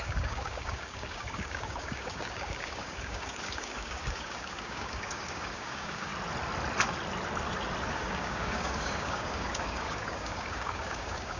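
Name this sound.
stream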